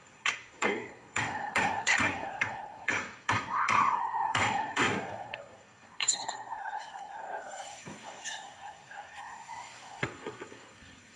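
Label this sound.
hammer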